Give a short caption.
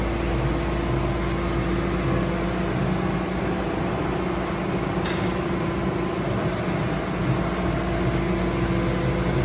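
Takeuchi compact track loader's diesel engine running steadily while the loader's arms and quick-attach work to hook up a forestry mulcher head, with a few brief sharp metallic sounds along the way.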